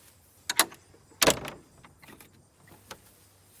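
Wooden fence gate being shut: a sharp knock a little under a second in, then a louder bang about one and a half seconds in as it closes.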